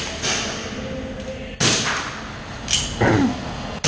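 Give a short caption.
Airsoft guns firing single shots, about seven sharp cracks that echo.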